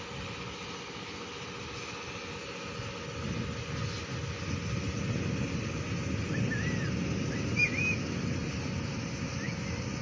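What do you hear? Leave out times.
Tug boat engine running steadily.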